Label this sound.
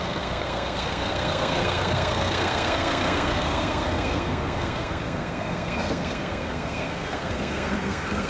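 traffic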